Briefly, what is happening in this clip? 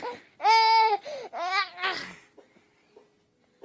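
A toddler girl laughing: high-pitched giggles and squeals in several bursts.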